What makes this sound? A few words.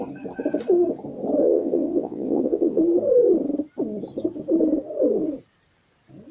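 pigeon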